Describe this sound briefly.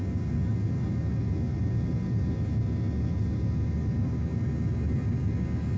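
Jet airliner's engines at climb power just after take-off, heard inside the cabin: a steady deep rumble with a faint steady whine above it.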